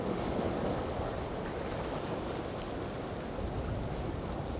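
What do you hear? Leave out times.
Steady wash of breaking surf and choppy water with wind buffeting the microphone.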